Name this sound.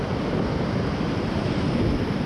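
whitewater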